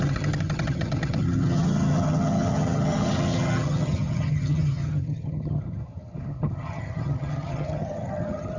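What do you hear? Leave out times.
Two racing snowmobiles at full throttle, accelerating side by side up a ski hill.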